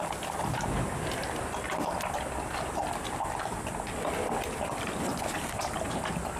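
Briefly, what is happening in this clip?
A bear eating wet grain porridge from a trough, a run of irregular wet smacks and chewing clicks.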